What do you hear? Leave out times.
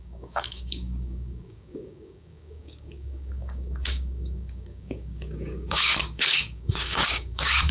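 Close-miked eating sounds: wet chewing and lip smacks on a soft food, with a metal spoon scraping the inside of a small paper cup.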